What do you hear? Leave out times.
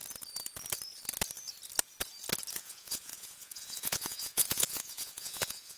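Handling noise from a person working at a Lego model on a table, fast-forwarded about twenty times so it comes out as a dense chatter of quick clicks and high squeaks.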